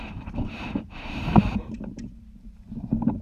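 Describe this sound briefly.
Paintball markers firing rapid strings of shots in several bursts.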